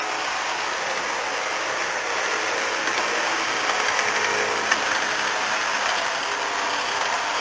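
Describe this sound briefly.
HO-scale model passenger train running on its track: a steady whir of the electric motor and wheels on the rails.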